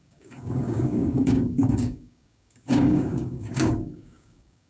Sound effects > Objects / House appliances
DRWRMetl-Samsung Galaxy Smartphone File Cabinet, Slide Open, Close Nicholas Judy TDC
A file cabinet sliding opening and closing.